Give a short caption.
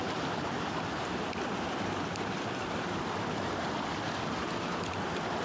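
Steady rush of a fast, shallow mountain creek running over rocks.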